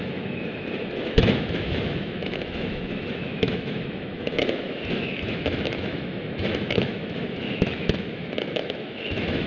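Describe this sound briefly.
Mascletà firecrackers going off.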